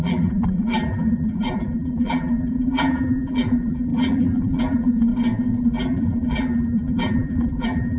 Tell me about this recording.
contact microphones on the flag pole of Kos castle